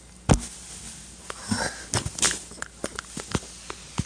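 Handling noise on a phone held close for a selfie: one sharp knock about half a second in, then faint scattered rustles and small clicks.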